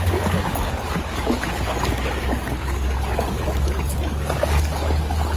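Shallow creek water running and trickling over rocks, with scattered small splashes of dogs wading through it, over a low steady rumble.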